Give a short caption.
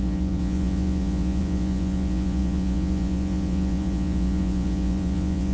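Steady electrical mains hum with a faint hiss, unchanging throughout; the track carries no other sound.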